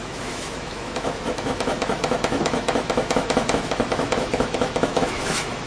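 Soft 6B graphite pencil scratching across heavy hot-press watercolour paper in quick short strokes, many a second, as fur texture is shaded in; the strokes start about a second in.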